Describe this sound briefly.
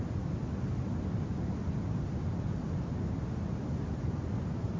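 Steady white noise weighted toward the low end: a deep, even hiss that holds the same level throughout.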